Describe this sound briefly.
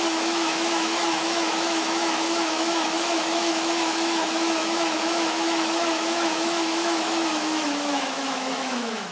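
Countertop blender motor running as it blends a banana into pumpkin seed milk.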